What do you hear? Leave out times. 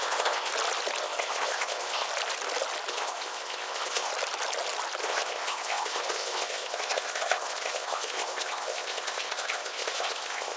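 Pond stream water flowing and splashing, a steady rush of water with no low rumble.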